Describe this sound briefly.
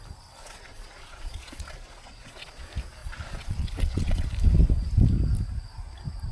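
A wooden stick stirring rabbit and chicken manure in a bucket of water, with scattered scrapes and sloshes.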